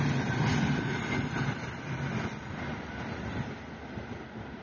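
A freight train's open gondola wagons roll past close by, with a steady rumble of steel wheels on the rails. The rumble drops away about three seconds in as the tail of the train passes and recedes down the line.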